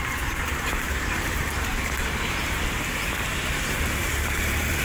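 Outdoor background noise: a steady low rumble that swells a little toward the end, with a short crackle of handling noise right at the start and a few faint ticks.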